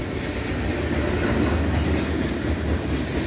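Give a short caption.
Freight cars of a long mixed freight train rolling past close by: a steady, loud rumble of steel wheels on rail, with clatter over the rail joints and brief high-pitched wheel squeals now and then.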